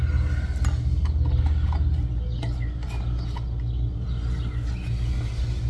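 A steady low hum with faint, scattered light clicks and rustles over it, fitting small handling of a paper towel and brush.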